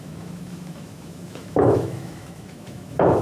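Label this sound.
knock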